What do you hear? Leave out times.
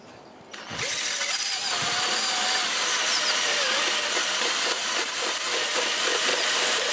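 Electric drill boring holes through a thin steel tube with a twist bit.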